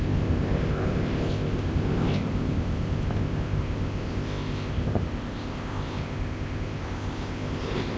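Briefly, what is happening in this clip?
Motor scooter engine running while riding, with wind buffeting the microphone. The engine pitch dips and climbs again a few times as the rider eases off and speeds up.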